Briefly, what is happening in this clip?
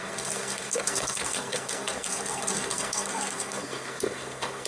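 Red KitchenAid stand mixer whipping egg whites for meringue with its wire whisk in a stainless steel bowl.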